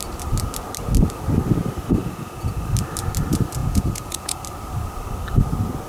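Wind gusting on the microphone in uneven low buffets, with two short runs of rapid, dry ticking, about eight to ten ticks a second, about half a second in and again around three seconds in.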